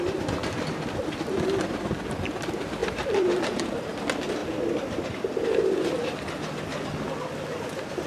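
Domestic pigeons cooing, with several low, wavering coos repeating and overlapping.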